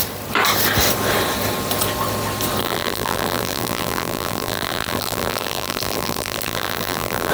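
A metal whisk knocks down once about half a second in, then faint crinkling and small ticks as the paper wrapper is peeled off a stick of butter.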